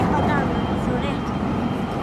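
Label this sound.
train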